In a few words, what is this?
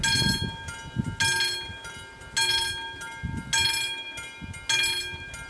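crossing bell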